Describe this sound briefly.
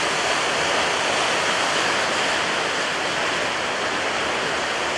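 Rough, storm-whipped sea: a steady rush of breaking waves and wind.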